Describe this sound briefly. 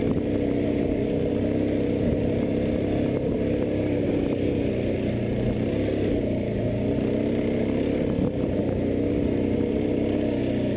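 Enduro dirt bike engine running continuously on a trail ride, its revs rising and falling as the rider works the throttle.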